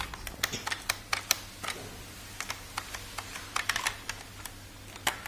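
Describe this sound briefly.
Irregular plastic clicks and taps from hands handling a Nerf Alpha Strike Flyte CS-10 toy blaster and its 10-dart clip.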